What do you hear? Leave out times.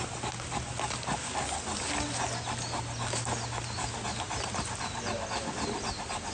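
Bernese Mountain Dog panting quickly and evenly, close to the microphone.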